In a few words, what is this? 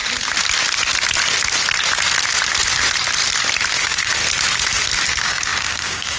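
applause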